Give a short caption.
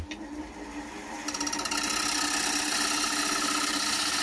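Wood lathe running while a gouge hollows out the inside of a spinning hardwood bowl.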